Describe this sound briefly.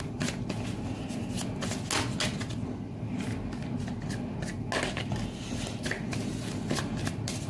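Tarot deck being shuffled by hand: an irregular run of soft card clicks and riffles.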